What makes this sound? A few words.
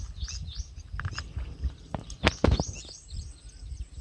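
water splash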